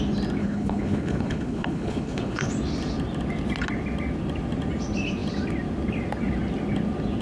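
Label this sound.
birds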